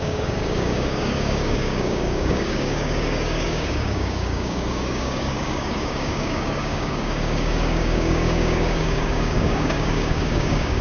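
Motor scooter riding along a street: its small engine runs under a steady rush of wind over the microphone, growing a little louder about two-thirds of the way in.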